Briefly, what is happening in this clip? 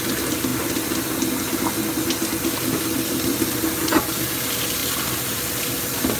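Water running steadily from a tap into a sink.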